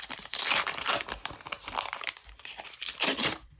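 The wrapper of a Panini Euro 2020 trading-card booster pack being torn open and crinkled by hand as the cards are pulled out: a quick run of rustles and tearing sounds that stops shortly before the end.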